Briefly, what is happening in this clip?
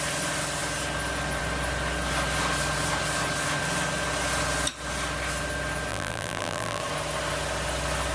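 Steady mechanical hum of running machinery.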